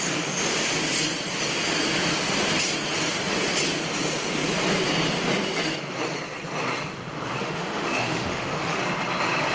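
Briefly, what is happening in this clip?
Container flatcars of a long freight train rolling past: a steady loud rumble of steel wheels on rail, with repeated clicking as the wheelsets cross the rail joints.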